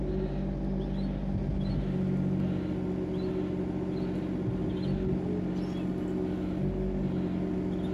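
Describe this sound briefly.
Mini excavator's diesel engine running steadily at a constant pitch.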